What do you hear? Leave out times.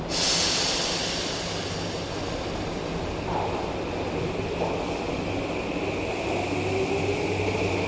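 Electric commuter trains in an underground station: a steady rumble.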